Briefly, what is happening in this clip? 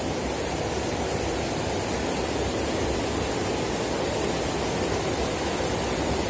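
Shallow rocky stream running: a steady rush of water over stones.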